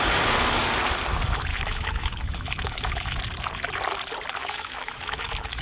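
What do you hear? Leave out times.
Floodwater running and pouring, a steady rushing noise.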